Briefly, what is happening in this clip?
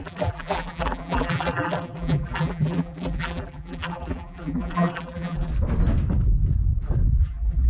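Draft horses shifting and walking on frozen, straw-strewn ground, irregular hoof knocks and thuds throughout, with stretches of low rumble.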